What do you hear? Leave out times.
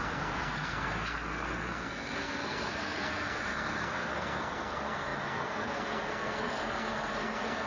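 City trams running past on street track.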